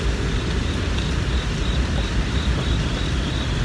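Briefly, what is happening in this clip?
Crickets chirping in a steady, rhythmic pattern of short high pulses, over a faint low background hiss.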